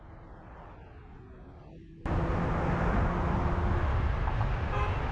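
Outdoor road noise picked up by a cyclist's camera microphone: a quiet low rumble that jumps suddenly, about two seconds in, to a loud, steady rushing noise.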